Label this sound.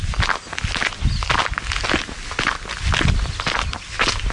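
footsteps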